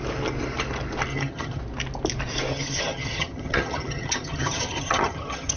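A person chewing a mouthful of tteokbokki (chewy rice cakes in spicy sauce), with soft wet mouth sounds and a few sharp clicks or smacks about three and a half to four and a half seconds in, over a low steady hum.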